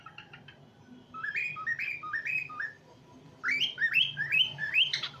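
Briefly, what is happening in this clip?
Cockatiel singing: it starts with soft raspy chatter.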